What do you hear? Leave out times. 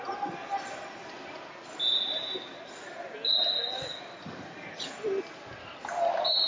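A wrestling bout in a large hall: about a dozen short, high-pitched squeaks at irregular intervals.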